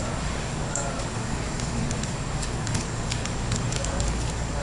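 Computer mouse clicking the camera's pan controls: a scatter of faint, light, irregular clicks, more of them in the second half, over a steady low room hum.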